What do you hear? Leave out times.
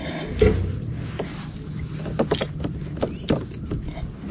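Scattered knocks and clicks on the plastic hull of a fishing kayak as a rubber-mesh landing net holding a large northern snakehead is handled.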